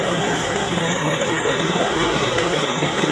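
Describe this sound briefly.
Valor Ventas blowtorch burning steadily, its flame heating a 3D printer's nozzle and heat block to burn out clogged filament.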